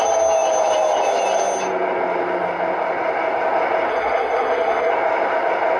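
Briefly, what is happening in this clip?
Sound decoder in an H0 model of the DR SVT 18.16 diesel railcar, playing railcar diesel sound through small 13x18x13 mm loudspeakers as the train slows to a stop. The engine tone falls slightly while a high steady squeal sounds.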